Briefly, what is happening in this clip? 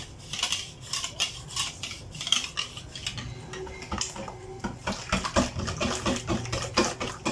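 Wire whisk beating crêpe batter in a mixing bowl to break up the lumps.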